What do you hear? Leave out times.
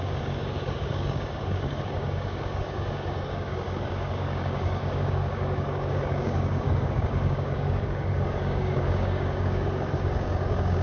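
Mahindra 575 DI tractor's four-cylinder diesel engine running steadily under load as it drives its cage wheels through a flooded paddy field.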